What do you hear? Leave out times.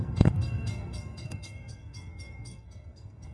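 Grade-crossing bell ringing rapidly and evenly.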